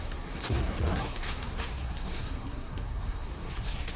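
Two short knocks close together about a second in, from the hoisted engine-and-transmission assembly and its hoist being worked down into a car's engine bay, over a steady low hum.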